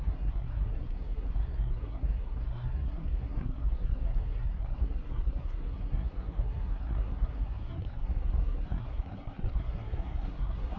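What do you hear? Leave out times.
City street traffic.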